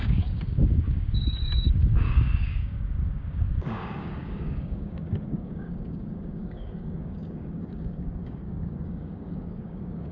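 A released crappie splashes back into the lake beside the boat at the very start. A short high beep comes about one and a half seconds in. Then there is steady wind and water noise around the boat with a low hum.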